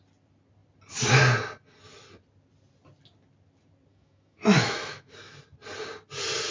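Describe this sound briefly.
A man breathing hard from exertion during leg exercise, in loud, forceful breaths.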